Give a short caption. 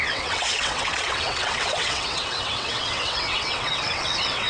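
Several birds chirping and trilling together in a continuous dawn-chorus-like chatter.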